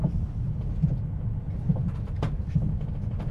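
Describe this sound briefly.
Passenger train running along the track, heard from inside the carriage.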